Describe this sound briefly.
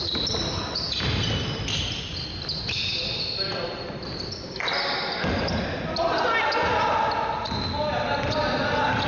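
Basketball game in a large echoing sports hall: the ball bouncing on the court floor, sneakers squeaking, and players calling out.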